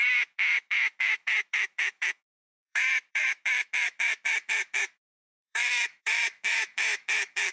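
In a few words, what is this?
duck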